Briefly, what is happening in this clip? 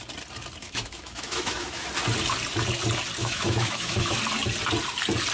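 Water running from a tap and splashing into a sink or basin.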